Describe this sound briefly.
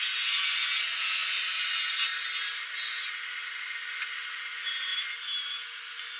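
Marble polishing machine's rotating head grinding across white Ziarat marble slabs.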